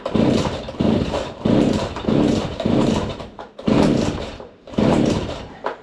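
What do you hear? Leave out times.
Husqvarna 40 two-stroke chainsaw being pull-started.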